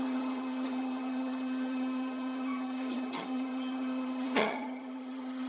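Elevator running on its way up: a steady mechanical hum built around one low tone, with a faint click about three and a half seconds in and a sharper knock about a second later.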